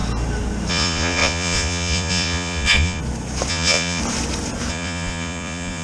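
A few sharp metallic clicks and taps from hands and tools working on the underside of a car, the two clearest about a second apart near the middle, over a steady low hum.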